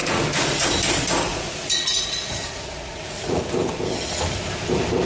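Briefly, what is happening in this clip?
Hydraulic box-section cutting press shearing steel square and rectangular tube in quick succession.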